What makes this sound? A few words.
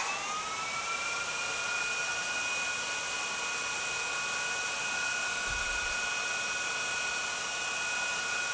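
heat gun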